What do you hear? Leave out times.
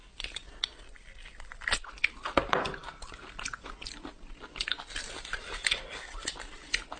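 Biting and chewing beef bone marrow: a quick run of short, sharp crunches and mouth sounds.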